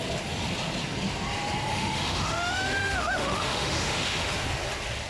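Steel roller coaster train running along its track, a steady rumbling rush, with one brief high-pitched cry that rises and then wavers about halfway through.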